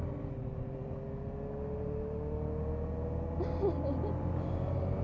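Yamaha XSR125's single-cylinder engine running while riding, its pitch climbing slowly as it gathers speed, over a steady low road and wind rumble.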